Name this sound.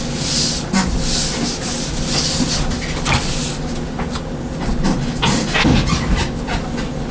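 pen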